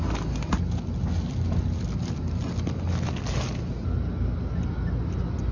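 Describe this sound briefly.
Plastic packaging crinkling and clicking as groceries are handled and put into a plastic shopping basket, over a steady low hum.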